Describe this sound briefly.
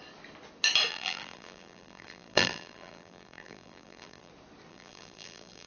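Metal fork and ceramic plate clinking.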